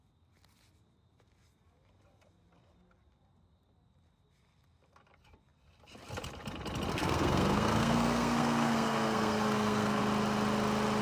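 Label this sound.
lawn mower engine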